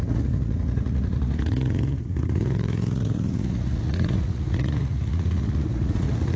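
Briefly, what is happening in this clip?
Quad engine running under load, revving up and down again and again while crawling through a deep mud rut.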